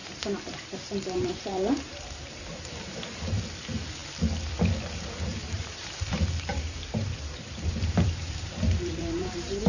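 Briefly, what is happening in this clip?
Diced red onion sizzling in hot oil in a nonstick frying pan, stirred with a wooden spatula that scrapes and knocks against the pan now and then.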